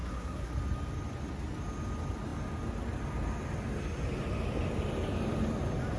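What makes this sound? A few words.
traffic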